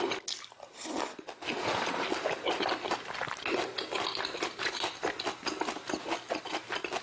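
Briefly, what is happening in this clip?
Close-miked eating of Korean home-style side dishes and rice: wet chewing, lip smacking and crunchy bites in quick succession.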